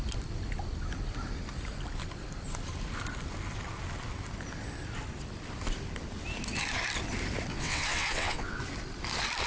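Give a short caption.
Wind rumbling steadily on the microphone by the water.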